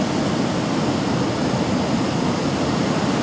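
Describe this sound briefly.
Niagara Falls: the steady, even rushing of a great volume of falling water.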